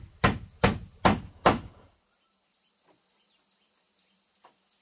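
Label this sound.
hammer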